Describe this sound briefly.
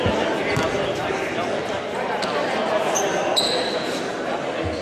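Gym ambience during a stoppage in play.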